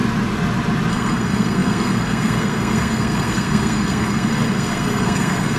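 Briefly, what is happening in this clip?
Pan gravy of flour and meat drippings sizzling in a hot cast-iron skillet as it is whisked, over a steady low hum.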